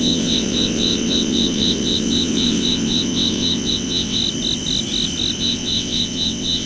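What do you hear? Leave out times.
Night insects.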